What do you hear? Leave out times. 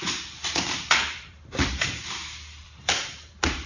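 Hanwei Raptor katana slicing through a tall rolled-mat target in a quick run of cuts.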